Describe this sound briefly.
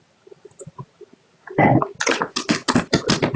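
Computer keyboard typing.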